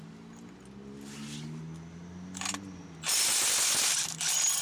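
Cordless impact wrench with a 33 mm socket hammering on the pitman arm nut of a steering gearbox to break it loose. It runs in two bursts in the second half, about a second and then half a second long.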